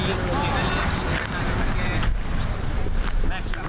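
Wind noise buffeting the microphone, with scattered voices calling out across the field.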